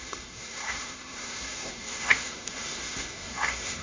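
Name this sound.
bubbles in liquid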